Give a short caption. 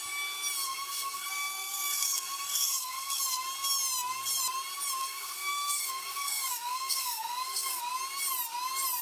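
A small high-speed electric power tool whining, its pitch dipping again and again as it is pressed into the work.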